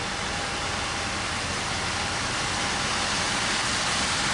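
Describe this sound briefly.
Cars driving through floodwater, their tyres hissing and throwing up spray, over a steady hiss of rain.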